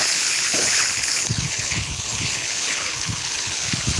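Steady hiss of splashing fountain water in the background, easing a little about one and a half seconds in, with scattered soft low thumps.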